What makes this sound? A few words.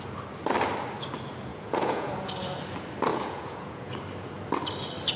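tennis ball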